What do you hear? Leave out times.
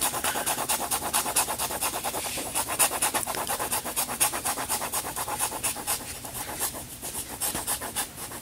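Mechanical pencil lead scratching rapidly back and forth on lined paper, shading it in with quick even strokes, with a few short pauses.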